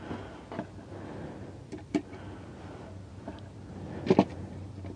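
Light clicks and taps of tiny screws, a small screwdriver and plastic chassis parts being handled on a wooden table, with a sharper double click about four seconds in.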